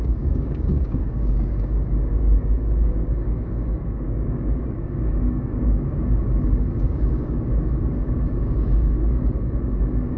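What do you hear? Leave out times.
A car's engine and road noise heard from inside the cabin while driving: a steady low rumble with a faint engine hum.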